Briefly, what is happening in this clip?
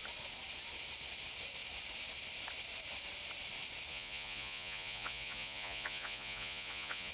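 A dense insect chorus shrilling continuously at a steady level, a high, unbroken buzz without pauses.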